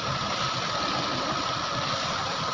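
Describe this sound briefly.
Machinery running steadily at the site.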